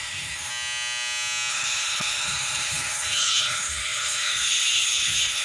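Electric hair clipper buzzing steadily while trimming the hairline at the back of the neck, briefly growing louder and rougher about three seconds in.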